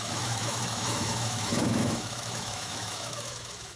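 Sewing machine running steadily at speed, stitching a seam through the fabric, briefly louder about halfway through, and stopping at the end.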